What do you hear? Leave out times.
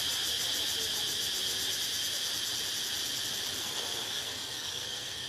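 Steady, high-pitched drone of insects, with a fast pulsing running through it.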